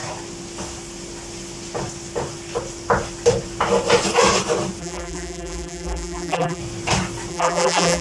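A cooking utensil scraping and knocking in a frying pan of onions and lardons as they are stirred: a scatter of short clicks and scrapes, busiest around the middle and again near the end.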